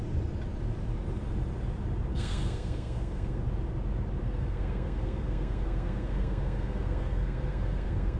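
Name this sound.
truck engine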